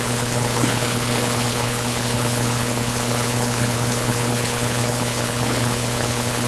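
Steady low electrical mains hum over a faint hiss, with no handling sounds standing out.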